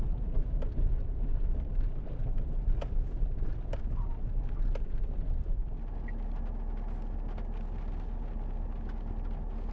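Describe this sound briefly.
Pickup truck driving, heard from inside the cab: a steady low engine and road rumble.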